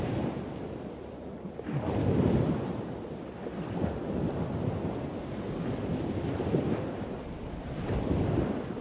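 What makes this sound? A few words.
ocean surf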